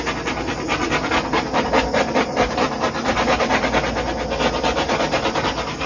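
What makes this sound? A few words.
dog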